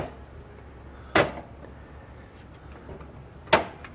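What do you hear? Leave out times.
Hydraulic floor jack being pumped up: several sharp metal clunks at uneven intervals over a low steady rumble.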